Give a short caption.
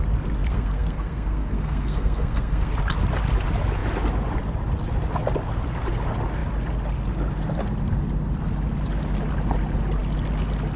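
Wind rumbling on the microphone over sea water washing against shoreline rocks, with scattered light clicks and knocks.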